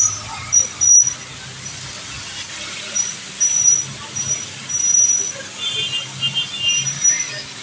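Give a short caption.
Slow road traffic: motorcycle and car engines running close by in a steady low hum, with a few short, thin, high squeals and voices in the background.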